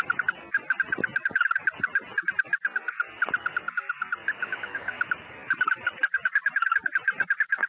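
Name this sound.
hamster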